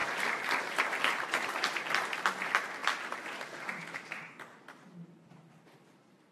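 Audience applauding: dense clapping that thins out and dies away about four and a half seconds in.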